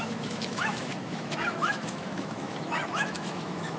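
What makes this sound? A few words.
animal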